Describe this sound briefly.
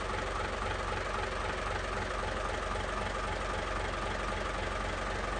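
Gardner 6LXB six-cylinder marine diesel starting: a brief rising starter whine.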